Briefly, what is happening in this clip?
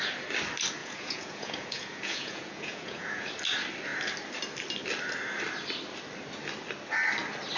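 Close-miked eating sounds of a man eating rice and fried hilsa fish by hand.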